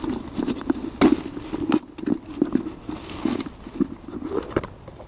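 Camping cook set being opened and rummaged through by hand: a run of light knocks and clicks with some rustling, the sharpest about one, one and a half and two and a half seconds in.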